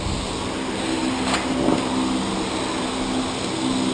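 A steady low mechanical hum, like a fan or motor, with a single light click about one and a half seconds in.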